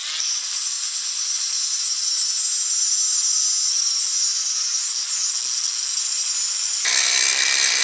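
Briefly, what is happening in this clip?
Ryobi 18-volt cordless 4.5-inch angle grinder running steadily and grinding into a metal pipe, a high whine with the hiss of the disc on steel.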